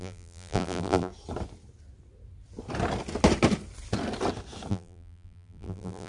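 Cardboard Hot Wheels multipack boxes being handled and shifted on a store shelf: several short bursts of rustling and knocking, loudest in the middle.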